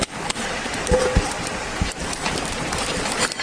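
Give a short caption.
Shallow stream flowing steadily over rocks, with scattered small splashes and clicks.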